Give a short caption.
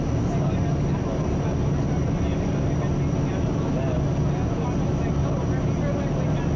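Steady drone inside the cabin of a 2003 New Flyer DE40LF diesel-electric hybrid bus, its Cummins ISB diesel engine and Allison EP40 hybrid drive running at a constant low pitch with a thin, steady high tone above it.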